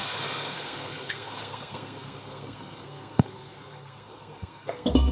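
Water being poured from a glass into a wide metal pot of rice and vegetables, a splashing pour that tapers off over the first few seconds. A single sharp click comes midway, and a few dull knocks come near the end.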